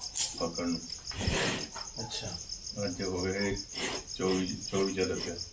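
Crickets chirring steadily, a high pulsing trill, under low voices speaking in short phrases, with a short noisy rush about one and a half seconds in.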